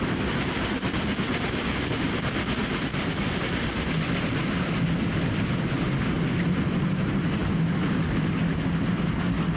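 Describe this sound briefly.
Steam locomotive working hard, heard from beside it: a steady dense rush of exhaust and running gear.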